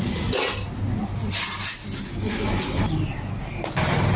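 A metal spoon clinking and scraping against a stainless steel milk pitcher while spooning milk foam onto a drink. A sharp plastic click follows a little before the end, as a plastic dome lid is pressed onto the cup.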